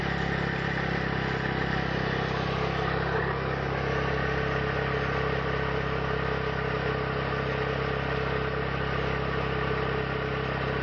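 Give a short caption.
Small motorcycle engine running steadily in gear on a stand, its rear tyre spinning a small water pump by friction.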